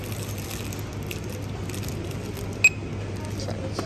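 Supermarket background noise with a steady low hum, and one brief, sharp, high-pitched ping about three seconds in.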